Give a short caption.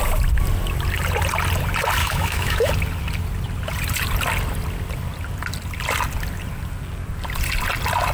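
Shallow muddy water sloshing and splashing as hands and a plastic basket scoop through it, in irregular faint bursts.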